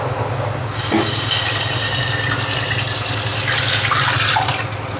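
Water poured from a tumbler into a stainless steel pressure cooker, splashing onto the pan's base. It starts about half a second in with a light knock and runs for about four seconds.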